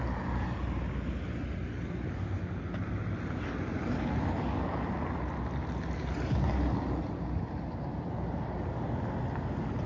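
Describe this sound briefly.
Road traffic noise: a steady rumble of motor vehicles, swelling several times as cars pass.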